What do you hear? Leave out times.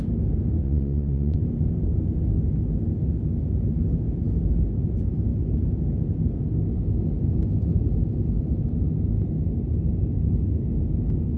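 Steady low rumble of an Airbus A320's engines and rushing air heard inside the passenger cabin, holding an even level throughout.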